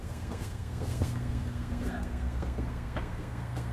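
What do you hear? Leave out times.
Footsteps on concrete stairs, short regular steps over a steady low hum.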